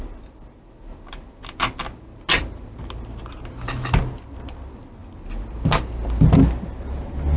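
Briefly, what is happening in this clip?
Pliers and a small steel bolt clicking and tapping against a plastic soldering-gun case as the bolt is worked through to hold the two case halves together, with a few louder knocks.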